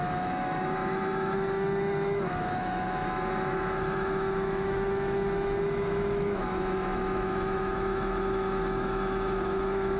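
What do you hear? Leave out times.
2008 Suzuki GSX-R1000 inline-four engine heard from on board the bike at track speed.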